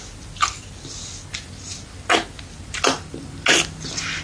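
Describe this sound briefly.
Toddler sucking and chewing on a juicy watermelon wedge: about six sharp wet mouth clicks and smacks.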